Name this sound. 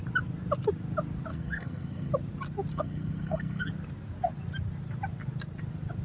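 grey francolin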